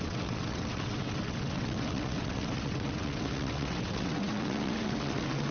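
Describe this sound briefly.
Naturally aspirated LSX V8 race engine with a Lunati solid-roller camshaft running loud on an engine dyno.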